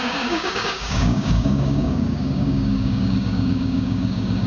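A 2003 Mustang SVT Cobra's supercharged 4.6-litre V8 being started: the starter cranks for about a second, the engine catches with a brief flare of revs, then it settles into a steady idle.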